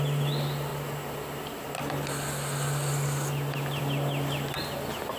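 A steady low insect buzz, with a bird's fast series of short notes twice, each series ending on a higher note. A few sharp taps come in between.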